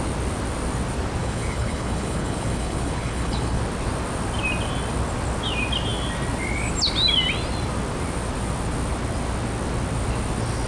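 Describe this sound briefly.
Songbirds chirping and calling in short phrases.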